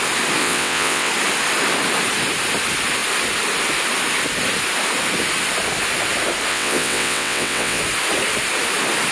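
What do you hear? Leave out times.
A large waterfall in heavy flow, a wide curtain of water crashing into its plunge pool: a loud, steady rush with no breaks.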